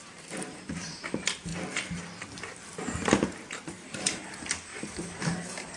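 Eating by hand from steel plates: chewing and lip smacks mixed with fingers scraping and mixing rice on the metal, heard as scattered small clicks and smacks, with one louder one about two and a half seconds in.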